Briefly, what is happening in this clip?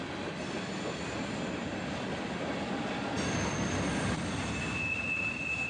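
Train rolling past with its wheels squealing in intermittent high, steady tones over a heavy rumble.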